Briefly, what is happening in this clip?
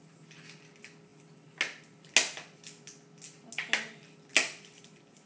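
Plastic toy packaging and sticky tape being picked at and pulled open by hand: irregular crinkles and sharp crackles, a few louder snaps among them.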